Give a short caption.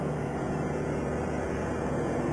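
Skid steer loader's engine running at steady revs while the fork grapple handles logs and brush.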